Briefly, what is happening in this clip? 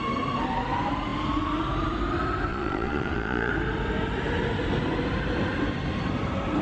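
Metro train pulling out of an underground station.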